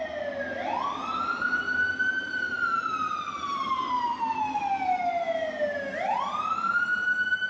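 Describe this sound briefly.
Street traffic noise.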